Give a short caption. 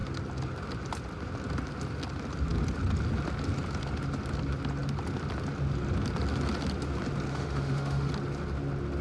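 Heavy rain pelting a car's windshield and roof, heard from inside the cabin over the car's steady low hum.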